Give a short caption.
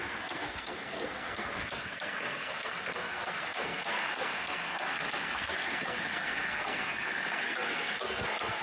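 Bullock-driven Persian wheel turning over a well: a steady clatter of its iron gearing and chain of metal buckets, full of fine rapid clicks, with water splashing as the buckets tip out.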